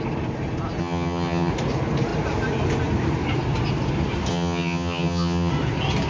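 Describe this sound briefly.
Airliner cabin during boarding: a steady low hum from the cabin air system under indistinct passenger chatter. Occasional knocks.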